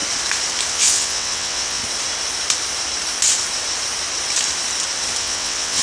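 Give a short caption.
Tropical rainforest insect chorus.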